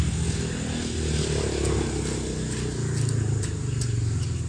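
A small engine running steadily in the background, its low pitch wavering up and down.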